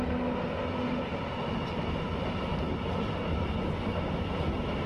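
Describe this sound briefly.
Freight train of open wagons behind an OSE class 120 (Siemens ES64) electric locomotive passing at speed: a steady rumble and rattle of wheels on the rails, with clickety-clack and a few steady ringing tones over it.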